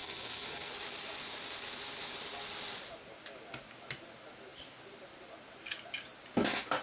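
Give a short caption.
Lego Technic gear train driven by a small electric motor, running with a steady whirring hiss.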